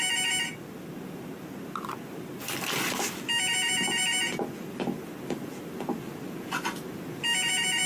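Telephone ringing three times, each trilling ring about a second long and a few seconds apart, with soft knocks and a brief rustle between rings.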